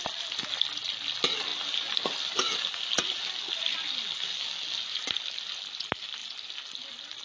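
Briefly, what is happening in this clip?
Sliced onions sizzling in hot oil in a metal wok.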